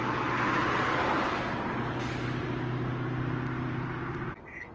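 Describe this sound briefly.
Fire engine's diesel engine pulling away and accelerating, its pitch climbing.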